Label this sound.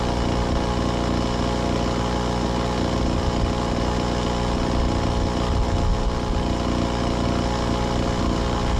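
engine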